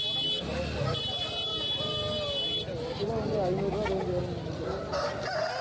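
Roosters calling in a crowded poultry market, with people talking. A steady shrill tone sounds twice, the second time cutting off about two and a half seconds in.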